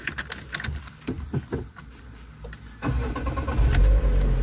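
A few light clicks and knocks, then about three seconds in a car engine starts: a sudden low rumble that swells for a moment and settles into a steady idle.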